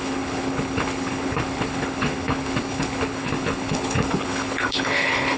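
Light, irregular clicks and taps of small plastic cosmetic jars, lids and a toothpick against a plastic mixing palette, with a sharper click and a brief scraping sound about five seconds in, over a faint steady hum.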